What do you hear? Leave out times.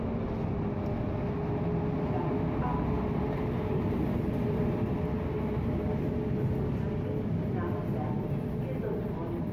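Class 110 electric locomotive hauling a train of coaches away from a station platform.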